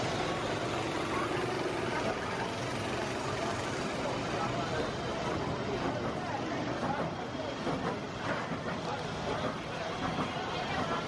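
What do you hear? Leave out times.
Steady, loud outdoor amusement-park background noise with indistinct voices.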